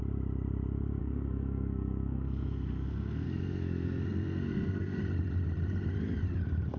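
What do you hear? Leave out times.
Triumph Speed Triple's three-cylinder engine running steadily.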